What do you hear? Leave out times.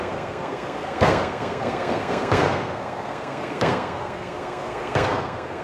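Wet bread dough slapped down hard on a work table and folded by hand.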